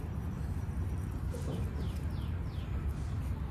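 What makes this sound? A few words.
bird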